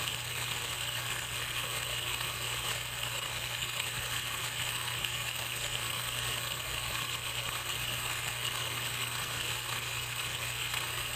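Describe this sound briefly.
A gas welding torch burning steadily with a hiss while its flame heats a small gear.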